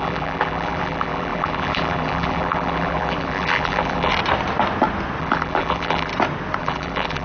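Japanese quail dust-bathing in fine sand in a plastic tub: sharp ticks and patters of sand grains and scratching against the plastic, a few spaced ticks at first, then coming thick and fast from about three and a half seconds in.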